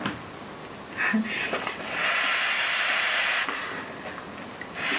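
Breath blown out in a long airy puff about two seconds in and a short one near the end, cooling a still-hot piece of seaweed-wrapped sushi bake.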